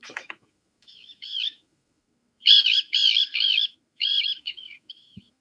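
Bird calls from a film's soundtrack: short runs of repeated high notes, starting faintly and loudest about two and a half seconds in, then trailing off.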